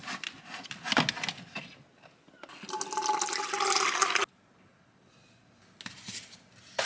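Refrigerator water dispenser running into a stainless-steel tumbler for about two seconds, then cutting off sharply. Before it, clinks and knocks of tubs being taken from a cupboard shelf; near the end, light taps of a scoop and a steady hiss.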